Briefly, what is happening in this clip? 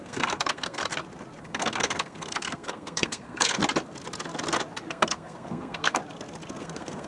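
Metal clicking and scraping as the bolts along the bottom of an aluminum body panel on a steel frame rail are worked with an L-shaped hex key. It comes in irregular bursts, some of them rapid runs of clicks.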